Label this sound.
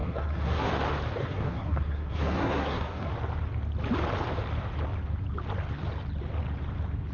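lapping water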